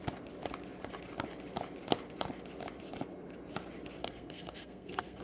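Paper-stock baseball trading cards being flipped through by hand, one card slid off the front of the stack and onto the back at a time. The result is a quick, irregular run of soft ticks and slides.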